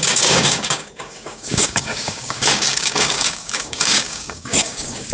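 Small plastic XT60-to-XT30 connector adapters being handled against a parallel charging board: a string of light clicks and taps, the loudest about half a second in.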